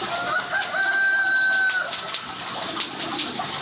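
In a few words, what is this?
rooster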